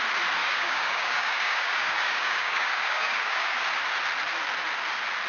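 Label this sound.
applause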